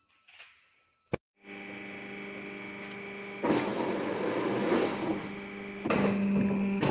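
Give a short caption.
Sheet-metal press brake: after a click.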